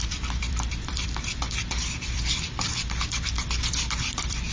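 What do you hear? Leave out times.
Metal spatula scraping and clicking against the mixing bowl as dental stone and water are hand-mixed into a slurry.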